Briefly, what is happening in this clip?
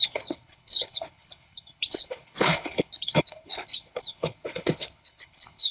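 Day-old chicks peeping in quick, high, near-constant chirps while the mother hen clucks low at intervals, calling them to the food. A few sharp taps stand out.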